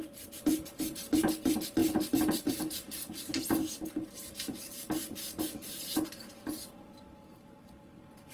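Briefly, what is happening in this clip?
Utility knife sawing through a block of thermocol (expanded polystyrene foam): fast back-and-forth scraping strokes in two long runs with a short pause between them.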